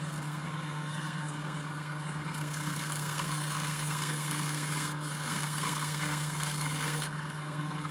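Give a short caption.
A steady machine hum at one low pitch.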